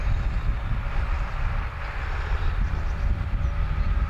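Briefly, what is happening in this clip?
New Holland 8970A tractor's six-cylinder diesel engine running steadily under load as it pulls a slurry tanker across a field, a continuous low drone that stays loud throughout.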